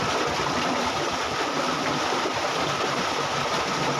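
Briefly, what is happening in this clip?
Steady rush of water flowing along a concrete irrigation canal, unbroken throughout, with a faint steady high tone running under it.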